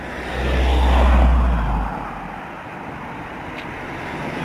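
A car passing by on the road: tyre and engine noise swells to a peak about a second in, with a low rumble, then fades away. Lower traffic noise follows until the sound cuts off suddenly near the end.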